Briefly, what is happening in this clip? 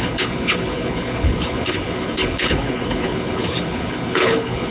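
Screwdriver tightening brass motherboard standoffs in a steel PC case.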